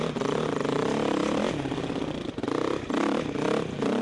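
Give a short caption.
Dirt bike engine, heard from the rider's onboard camera, revving up and easing off again and again as the bike is ridden along a rough trail, its pitch rising and falling with the throttle, with short knocks now and then from the rough ground.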